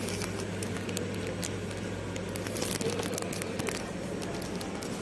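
Supermarket background noise: a steady low hum with a noisy wash over it, dotted with many small clicks and crackles.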